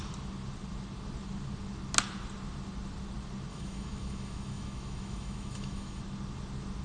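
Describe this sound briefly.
Steady low hum.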